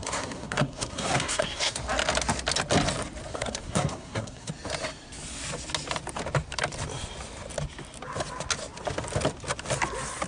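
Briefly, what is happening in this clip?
Plastic centre-console and dash trim of a Honda Civic being worked loose by hand, with irregular clicks, knocks and creaks of panels and retaining clips throughout.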